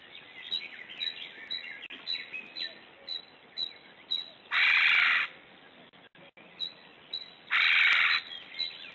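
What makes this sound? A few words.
bird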